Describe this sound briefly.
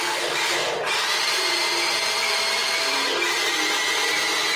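Electric motors and plastic gearboxes of a remote-control toy excavator whirring steadily as it drives on its tracks and works its boom.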